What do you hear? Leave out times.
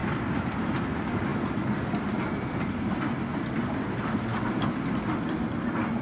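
Diesel train passing: a Class 03 shunter and its coaches rumbling by, the wheels clicking over rail joints as the carriages go past.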